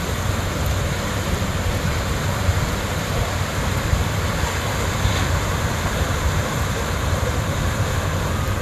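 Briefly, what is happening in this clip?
Vehicles driving through a flooded street: a steady rush of water over a low, constant engine hum.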